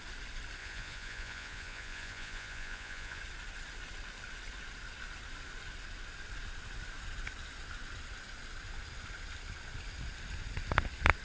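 Small waterfall trickling into a rock pool: a steady splashing hiss over a low rumble, with a few sharp clicks about three-quarters of the way through.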